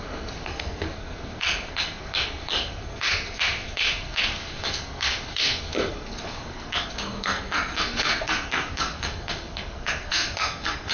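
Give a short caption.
Percussive hand massage (tapotement) on a forearm: sharp slapping clicks of the hands striking the skin.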